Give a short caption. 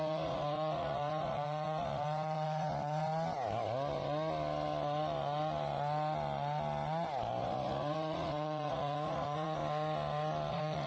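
Stihl MS 381 two-stroke chainsaw running at full throttle while cutting through a mahogany log.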